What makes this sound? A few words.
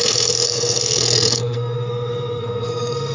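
wood lathe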